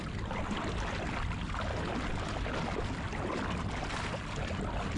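Shallow water splashing and trickling as a person wades and lifts a wet cast net, water running off the net, then drags it through the water with netted mullet thrashing in it. A sharper splash comes about two seconds in.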